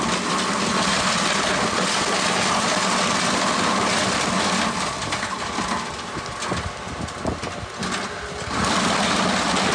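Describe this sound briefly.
Tractor engine running a tractor-mounted stone crusher, a steady mix of engine noise and dense grinding clatter from the machine.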